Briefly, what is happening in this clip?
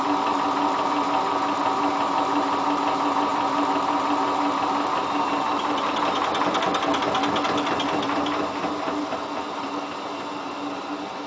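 Hotpoint Ultima WT960 washing machine on a fast spin, its drum and motor running with a steady whine and a fast rattle, spinning an unbalanced load of trousers without balancing first.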